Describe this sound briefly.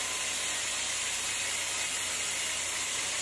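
Band sawmill running, its blade cutting lengthwise through a hard acacia log: a steady, loud mechanical drone and sawing hiss with a low hum underneath.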